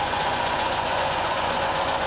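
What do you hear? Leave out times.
Restored 1955 Volkswagen 36 hp air-cooled flat-four engine running.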